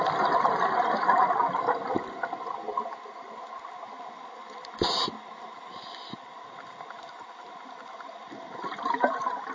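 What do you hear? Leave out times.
Underwater bubbling and gurgling of gas escaping from the divers' rebreather and mask gear.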